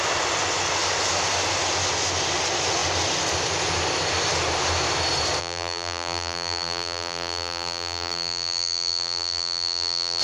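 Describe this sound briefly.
Long freight train of open wagons, hauled by an ET22 electric locomotive, rolling past with a steady rumble of wheels on rail.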